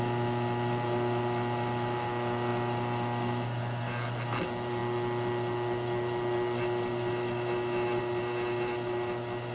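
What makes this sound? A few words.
mill drill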